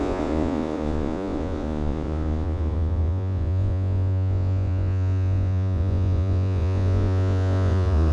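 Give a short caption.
Talaria Sting R MX4 electric dirt bike riding along: the electric motor whines under heavy wind rush. The whine climbs a little.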